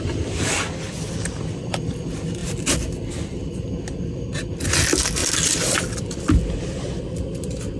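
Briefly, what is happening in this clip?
Chef's knife cutting an onion on a plastic cutting board: scattered sharp knocks of the blade against the board, with a few bursts of rustling and scraping in between.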